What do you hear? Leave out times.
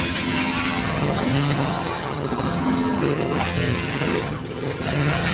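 Dirt bike engine revving up and down over and over as it is ridden.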